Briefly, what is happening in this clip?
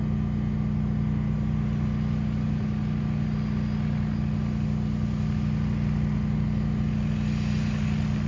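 Large multirotor agricultural drone flying over the field, its propellers giving a steady low hum.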